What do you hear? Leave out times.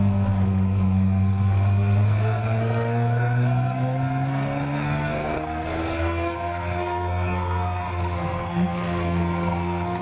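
Yamaha R6's 600 cc inline-four engine under load at track speed. Its pitch holds steady.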